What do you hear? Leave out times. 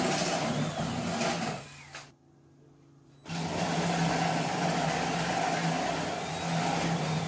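Power drill spinning a 1-inch paddle bit, boring countersink holes for carriage bolts into the trailer floor.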